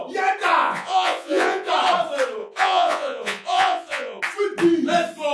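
Several men shouting and yelling over one another in loud, excited celebration of a goal, with a few sharp smacks among the voices.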